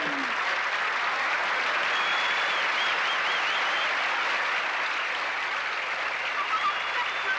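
Studio audience applauding steadily, with laughter at the very start and a high wavering whistle about one and a half to three and a half seconds in.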